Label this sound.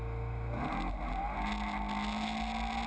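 race car engine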